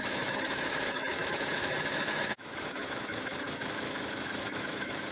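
VW 1.4 TSI four-cylinder petrol engine running, with its auxiliary-belt tensioner pulley adding a loud howl and squeal: the pulley's bearing has play. The sound cuts out for a moment about two and a half seconds in, then carries on.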